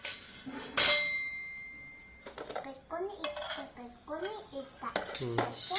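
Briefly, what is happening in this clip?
Steel plate and utensils clinking and knocking.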